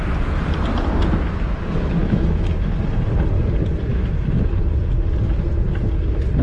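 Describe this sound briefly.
Steady wind rumble and road noise picked up by a camera on a moving bicycle, with small rattles and clicks throughout.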